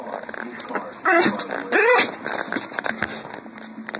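Dog vocalizing in play: two short, loud calls, one a little over a second in and one about two seconds in, the second rising and falling in pitch.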